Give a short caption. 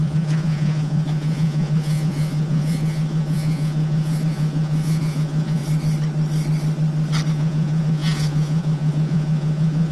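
Chevy Silverado pickup idling steadily in the cold after a remote start, with a low, even hum.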